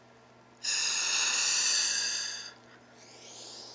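A person breathing hard with effort: one long, loud breath starting about a second in and lasting about two seconds, then a softer, fading breath near the end.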